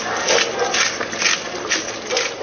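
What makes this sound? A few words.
spice grinder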